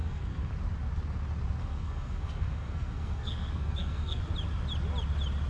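A bird calling a quick run of short, falling chirps about three seconds in, over a steady low rumble.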